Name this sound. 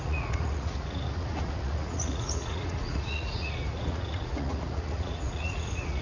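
birds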